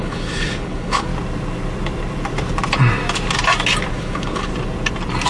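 Scattered light clicks and taps of metal tweezers on a tight plastic wiring clip and the plastic dashboard vent housing, as the clip's ends are squeezed to release it. The clicks bunch together a little past the middle, with one more near the end.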